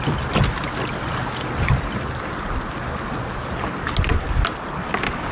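Scattered sharp clicks and knocks from handling a hooked fish and tackle against a plastic kayak, loudest in a quick cluster of three a little past the middle, over a steady hiss of water and light wind.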